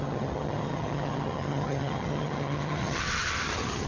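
City bus idling at the curb with a steady low engine hum, then a loud hiss of released air about three seconds in that lasts nearly a second, typical of a bus's air brakes or doors.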